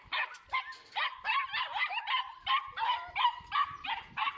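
A dog barking rapidly and continuously, about four barks a second.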